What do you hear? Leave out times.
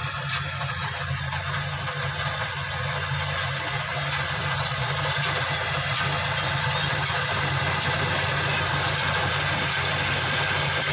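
CLAAS Crop Tiger 30 Terra Trac tracked combine harvester running steadily while it harvests rice, growing gradually louder as it comes closer.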